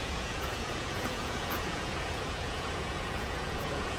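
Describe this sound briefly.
Steady rushing of a large waterfall, with faint voices of people in the distance.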